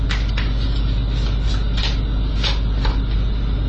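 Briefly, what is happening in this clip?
Tarot cards being handled and a card laid down on the spread.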